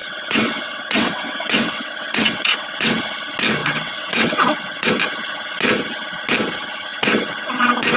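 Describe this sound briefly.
Hammer driving a steel kingpin down through a truck's front-axle steering knuckle.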